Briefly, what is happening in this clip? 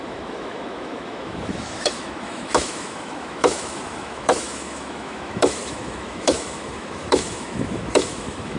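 Large Koster Survivor knife chopping into a dead log.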